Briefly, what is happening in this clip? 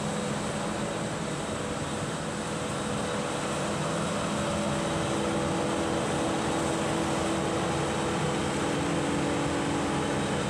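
Claas Jaguar 950 self-propelled forage harvester chopping maize under load: a steady heavy engine drone with a faint high whine over it, and a tractor running alongside.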